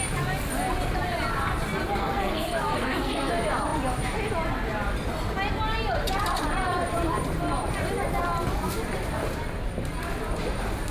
From the Plaza to the underground mall department stores, The crowd, Binaural recording, Zoom H6+ Soundman OKM II